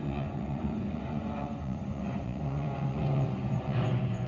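Piston engines of a formation of propeller-driven airplanes flying over, a steady pitched drone that grows louder about three seconds in.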